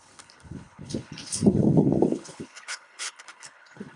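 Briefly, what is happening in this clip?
Plastic water bottle being filled by dipping it in a pond.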